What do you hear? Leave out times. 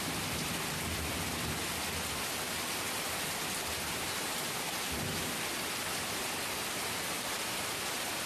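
Heavy rain falling steadily in a thunderstorm, with low rolls of thunder.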